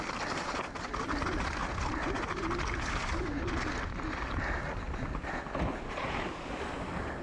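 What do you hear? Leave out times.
Mountain bike descending a rocky scree trail at speed: tyres crunching over loose rock and gravel, with constant small knocks and rattles from the bike, mixed with wind on the microphone.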